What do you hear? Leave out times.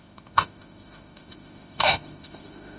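Small plastic clicks and taps from handling a Syma toy quadcopter as its camera module is clicked into the body.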